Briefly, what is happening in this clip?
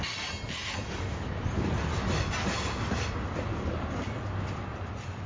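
Loaded coal hopper cars rolling past on a curve: a steady rumble and clatter of steel wheels on rail, broken by several bursts of high-pitched wheel-flange squeal.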